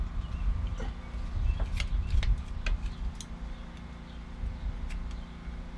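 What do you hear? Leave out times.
A steady low rumble with scattered light clicks and knocks of a length of PEX pipe being handled, and a few bird chirps.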